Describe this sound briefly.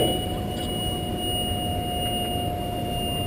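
Airliner flying overhead at a distance.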